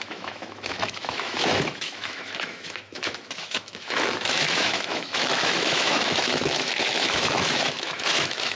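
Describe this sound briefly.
Plastic food packaging and cellophane crinkling and rustling as a gloved hand rummages through packaged food in a wheelie bin, in irregular bursts of crackling that come and go.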